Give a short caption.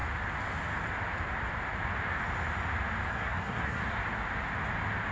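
Steady outdoor background noise: an even hiss over a low, wavering rumble, with no distinct events.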